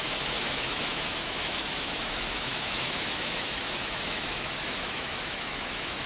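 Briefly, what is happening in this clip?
Thunderstorm rain falling steadily.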